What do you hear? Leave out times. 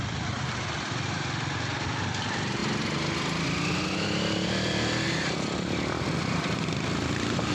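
Rusi Chariot 175 three-wheeler's small engine running while under way, heard from inside the cab.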